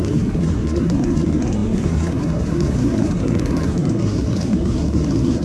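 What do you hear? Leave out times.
Steady low rumble inside an airliner cabin, the jet engines running at taxi power as the plane rolls along the taxiway.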